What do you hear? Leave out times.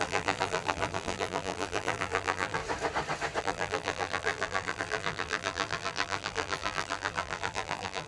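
Steam train's passenger carriages rolling past close by, wheels clattering loudly on the rails.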